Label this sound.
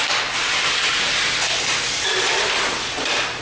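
handling noise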